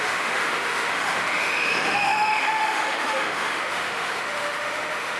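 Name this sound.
crowd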